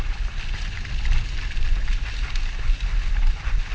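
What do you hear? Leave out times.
Mountain bike rolling over a dry leaf-covered dirt trail: a steady low wind rumble on the microphone, with the tyres crackling through the leaves and many small rattles and clicks from the bike.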